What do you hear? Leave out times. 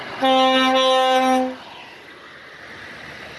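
Horns of heavy trucks in a passing convoy.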